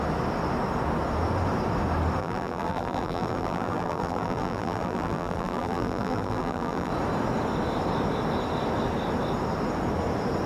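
Night insects, crickets, chirping faintly in short pulsing trills over a steady hiss of distant town noise, with a low rumble that fades about two seconds in.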